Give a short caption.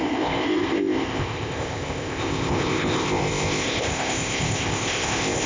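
Southeastern electric multiple-unit train running through the station.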